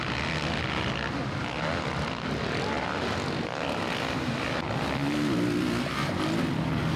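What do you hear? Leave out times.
Honda motocross bikes racing past, their engines revving up and down as the riders get on and off the throttle through the corners.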